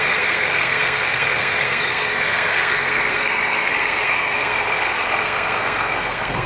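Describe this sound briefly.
John Deere tractor's diesel engine running steadily, heard from inside the cab.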